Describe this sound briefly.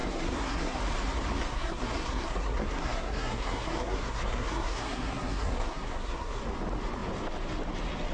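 Tesla Model 3 Performance heard from inside its cabin at track speed: steady road, tyre and wind noise with the electric motor's whine gliding in pitch.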